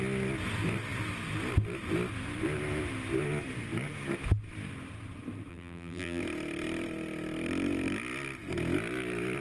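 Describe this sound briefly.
Dirt bike engine heard from on board, revving up and dropping back again and again as the rider accelerates, shifts and backs off around a motocross track. Wind rushes across the microphone throughout, and there are a few sharp knocks from bumps.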